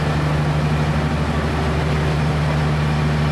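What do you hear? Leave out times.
Diesel locomotive engine running with a steady low drone as it moves along the platform.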